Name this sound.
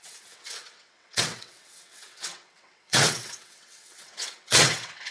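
LEGO model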